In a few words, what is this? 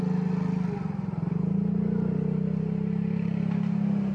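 motorcycle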